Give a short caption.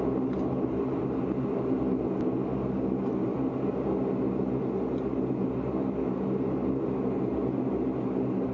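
Bombardier Dash 8 Q400's turboprop engines and propellers running at taxi power, heard from inside the passenger cabin: a steady hum of several low tones over a rushing noise, with no change in pitch or level.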